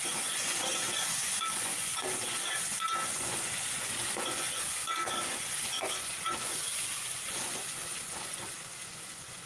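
Metal spoon stirring and scraping potatoes and onions frying in a metal pot, clinking against its sides over a steady sizzle of hot oil. The clinks come irregularly and grow fewer and quieter near the end.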